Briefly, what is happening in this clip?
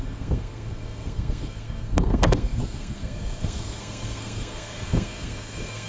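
Claas Lexion 450 combine harvester running steadily while unloading grain through its auger, a constant machine hum, with wind buffeting the microphone.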